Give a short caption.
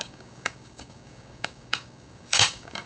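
A plastic DVD case being handled, snapped open and the disc pried off its centre hub: a few sharp plastic clicks and snaps.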